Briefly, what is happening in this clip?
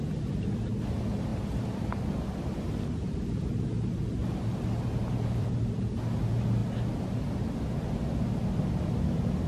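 Low, steady rumble of distant engines, their tones shifting in pitch now and then.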